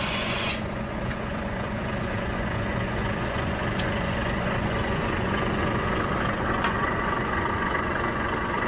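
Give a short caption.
Semi-truck's diesel engine idling steadily.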